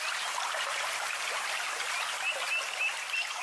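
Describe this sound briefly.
Water flowing and trickling steadily in a stream.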